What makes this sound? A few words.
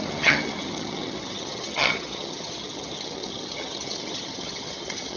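garden hose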